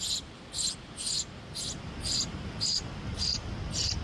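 Young birds in a nest under a roof gutter giving a series of short, high, rasping calls, about two a second.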